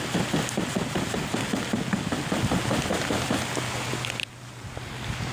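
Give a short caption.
Wind-driven snow pelting the microphone in a blizzard: a rushing hiss of wind with many irregular ticks and pops.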